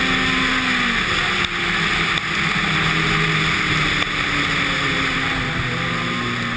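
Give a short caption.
Snowmobile engine running while the sled rides along a snow trail, its pitch rising and falling several times as the throttle is opened and eased, over a steady hiss.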